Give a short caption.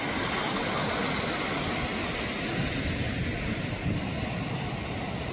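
Ocean surf breaking and washing up the beach: a loud, continuous rushing rumble that swells and eases as waves break.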